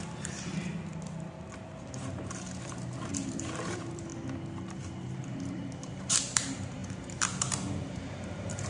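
Small handling clicks and rustles of hands winding ribbon and thread around a bangle, with a few sharper clicks past the middle, over a low background murmur.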